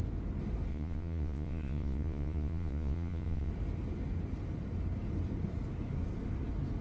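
Steady low rumble of a car being driven, engine and tyre road noise heard from inside the cabin.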